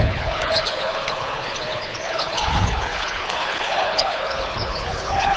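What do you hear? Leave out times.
Basketball game ambience on a hardwood court: the ball being dribbled, with a low murmur of crowd voices underneath and a few soft thumps.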